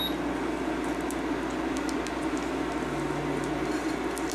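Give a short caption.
A saucepan of thick cashew-cheese batter simmering as it is stirred with a spatula: a steady sizzling hiss, with a few sharp clicks of the spatula against the pan.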